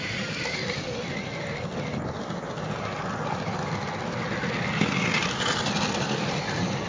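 A motorised Lego train runs past on plastic track, its motor and wheels making a steady rolling whir that grows loudest about four and a half seconds in as the wagons pass closest.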